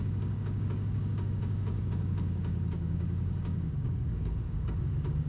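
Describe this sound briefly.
Drag race car engine idling, heard loud from inside the cockpit.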